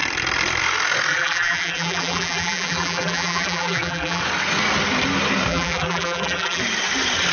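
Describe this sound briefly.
Model train locomotive's small electric motor whirring and its wheels rattling over the track joints as it runs around the layout, loudest when the train passes close.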